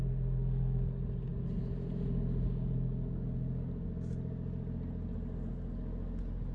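Diesel engine of a commercial fishing boat passing close by, a steady low drone that eases off slightly over the second half.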